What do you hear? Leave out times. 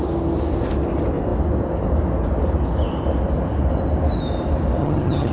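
Aftermarket electric telescopic car aerial on a Mk2 VW Golf, its motor running steadily as it winds the mast down into the wing after being switched off.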